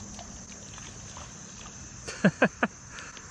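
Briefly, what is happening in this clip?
Steady high-pitched drone of summer insects, with a few faint clicks.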